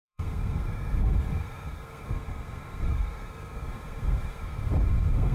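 Steady machine hum made of several constant tones over a low rumbling noise that swells and fades. It starts abruptly just under half a second in, after a moment of dead silence.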